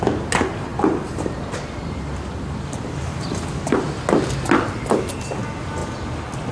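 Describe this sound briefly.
Footsteps on a paved street.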